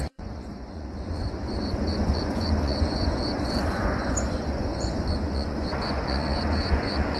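A cricket chirping in an even rhythm of about three short chirps a second, over a steady background hiss, after a brief drop-out in the sound near the start.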